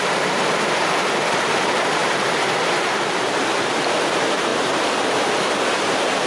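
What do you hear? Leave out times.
Creek in flood, high and muddy, rushing steadily over and around snags and fallen branches: a loud, even rush of fast water.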